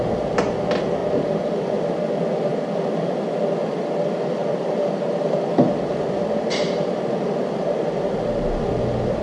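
Steady mechanical room hum, with a few light clicks and one knock as bolts and a Loctite threadlocker bottle are handled at a workbench.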